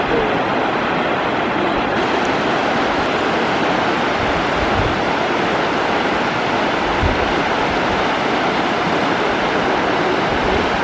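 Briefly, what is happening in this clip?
Steady rush of the L'Assomption River running over shallow rocky riffles, with a few brief low wind buffets on the microphone.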